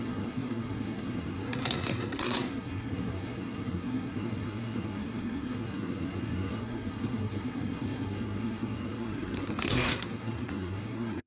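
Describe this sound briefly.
A steady mechanical hum with a low drone runs throughout. Over it come occasional clicks and a few short knocks as the rear window panel is pushed onto the Gator's roof-frame brackets.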